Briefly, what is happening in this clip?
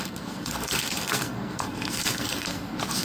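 Clear plastic wrapping crinkling and crackling as a new MP3/FM player module is unwrapped by hand.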